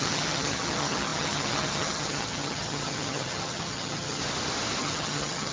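Steady hiss with a low hum underneath: room and recording background noise, with no distinct event.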